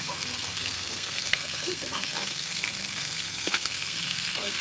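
Tilapia frying in hot oil, a steady sizzle with a few short sharp clicks.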